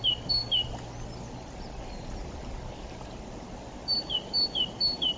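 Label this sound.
songbird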